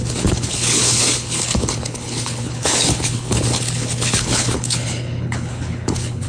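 Protective wrapping crinkling and tearing in handling as a leather bag strap is unwrapped, with irregular crackles and small clicks that die down after about five seconds.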